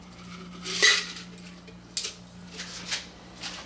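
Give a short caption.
Metal cocktail shaker tins and strainer clinking and clattering as they are handled on a bar counter.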